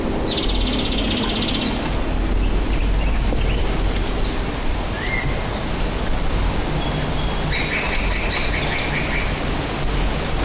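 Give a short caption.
Yellow-breasted chats and other songbirds calling at intervals: a short falling whistle, rapid rattling series of notes and single short notes.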